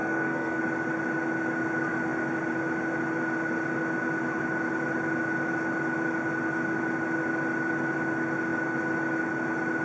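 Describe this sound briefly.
Steady, unchanging jet aircraft engine drone: a constant low hum with a higher steady whine over a dense rushing noise.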